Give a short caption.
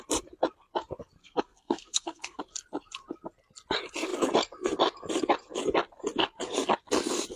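Close-miked eating.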